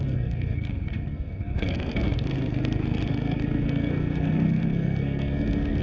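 Honda CB150X single-cylinder engine running steadily while the motorcycle is ridden, with wind and road noise on the camera microphone; the engine note rises a little around the middle.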